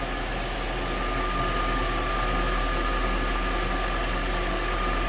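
Mercedes-Benz M119 V8 idling steadily under an open hood, on freshly replaced engine mounts, with a steady high whine over the idle.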